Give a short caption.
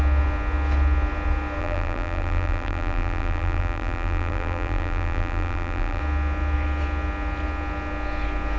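Steady electrical mains hum, a low buzz that holds unchanged throughout.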